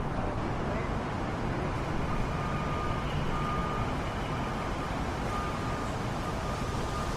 Oakland, CA, USA - The Empty Pond